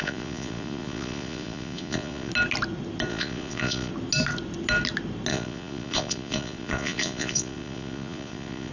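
A plastic spoon stirring liquid in a glass bowl, clinking against the glass about a dozen times, each clink ringing briefly. The clinks run from about two seconds in to near the end, over a steady low hum.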